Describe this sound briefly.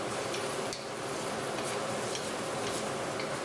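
Eggplant and shredded pork sizzling in a hot wok while a wooden spatula stirs and tosses them, a steady frying hiss with scattered light taps and scrapes of the spatula against the wok.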